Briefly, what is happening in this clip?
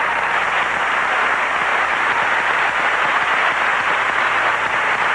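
Large crowd applauding steadily in a gymnasium, heard as an even hiss-like roar on an old videotape recording.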